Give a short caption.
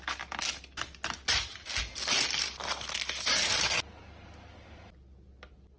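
Parchment (baking) paper crinkling and rustling as it is folded around breaded smelt. Later come three quick runs of sharp, crisp crackles.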